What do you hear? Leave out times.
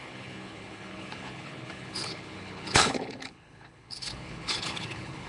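Handling noise from a phone being repositioned by hand: scattered clicks and knocks.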